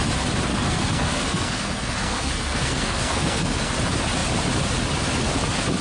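Car's front tyre ploughing through floodwater, a steady rush of splashing spray, with wind buffeting the microphone held out of the window.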